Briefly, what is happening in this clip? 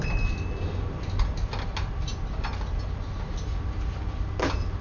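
Irregular metallic clinks and knocks as the plugs on a fire department connection's inlets are worked loose, over a steady low rumble.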